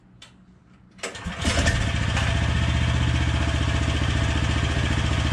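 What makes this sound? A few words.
pressure washer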